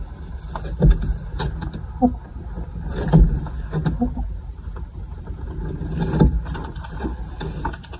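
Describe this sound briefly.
Roosting hens settling for the night on a wooden perch: scattered soft thumps and rustling as they shift their footing.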